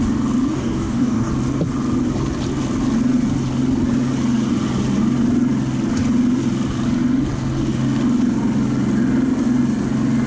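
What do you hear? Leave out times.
Mercury OptiMax Pro XS two-stroke outboard running steadily at cruising speed with the boat on the plane, with wind and water rushing past the hull.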